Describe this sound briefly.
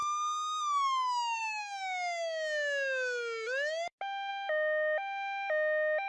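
Emergency vehicle sirens in three patterns.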